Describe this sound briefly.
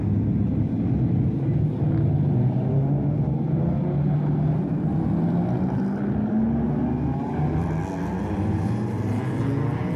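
Several historic touring race cars, among them Ford Escorts and a Ford Capri, crawl past at low speed with loud, unsilenced engines. Their revs rise and fall over and over as the throttles are blipped, and one engine note overlaps the next.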